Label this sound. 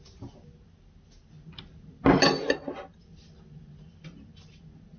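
dishes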